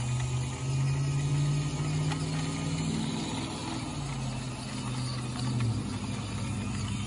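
The electric motor and gears of a WPL C-24 RC crawler truck whining as it creeps over wet gravel, with the pitch stepping up and down with the throttle. The pitch drops back about five and a half seconds in.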